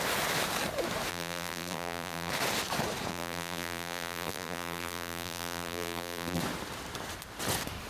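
Thick fabric bedding rustling and swishing as it is handled and spread out, a steady stream of rustles with scattered small clicks.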